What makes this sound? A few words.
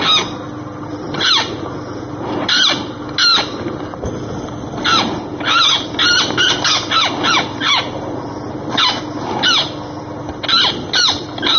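magpie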